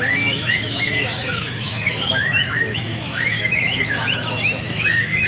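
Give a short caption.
Many caged competition songbirds singing at once: a dense chorus of overlapping chirps, trills and whistled notes.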